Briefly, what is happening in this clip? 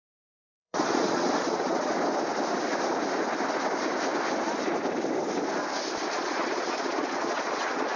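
Ocean surf breaking on the beach.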